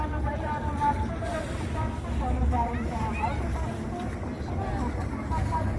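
Voices talking, unclear and mixed, over the low steady rumble of a passenger catamaran's engine as it motors slowly with its sails furled.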